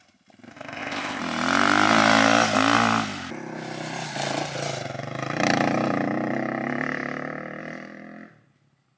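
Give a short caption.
Off-road rally motorcycles passing one after another, their engines revving up and down as they go by. The first pass cuts off abruptly and the third fades away.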